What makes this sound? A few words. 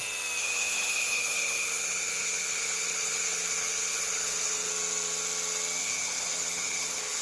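angle grinder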